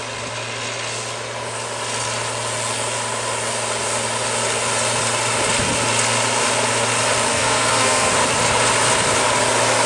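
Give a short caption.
New Holland T6050 tractor's diesel engine running steadily under load while it drives a rotary tiller through the field, growing louder as the tractor comes closer.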